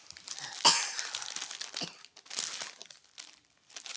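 Plastic wrapper of a Samak coconut wafer packet crinkling in the hands as it is handled, in irregular crackles, with the loudest sharp crackle about a second in.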